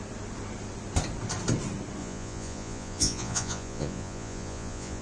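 Socket endurance tester cycling a mains plug in and out of a spike-guard socket: a sharp clack about half a second in and another about two seconds later, each followed by a few lighter clicks and rattles from the plug pins and clamp carriage, over a steady low hum.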